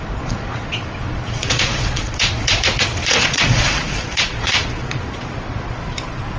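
A quick, irregular run of light clicks and crackles, about a dozen over some three seconds, from a wet cotton pad being handled while a clay face mask is rinsed off.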